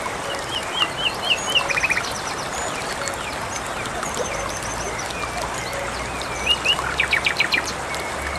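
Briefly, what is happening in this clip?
Forest ambience.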